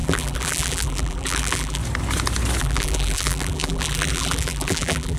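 Hands working a damp soil, clay and seed mix in a plastic tub for seed balls: irregular gritty crackles and rustles.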